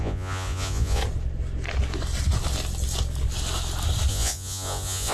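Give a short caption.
Objects being crushed under a car tyre: a run of crackling and crunching with sharp pops and cracks.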